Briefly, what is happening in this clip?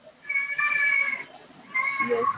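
Two faint, drawn-out meows from a cat.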